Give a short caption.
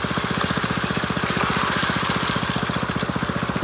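Small gasoline engine of a high banker's water pump running steadily.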